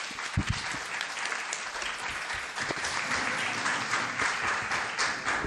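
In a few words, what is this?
applause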